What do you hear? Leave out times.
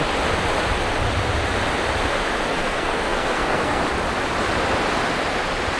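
Small waves breaking and washing up on a sandy shore: a steady rushing surf.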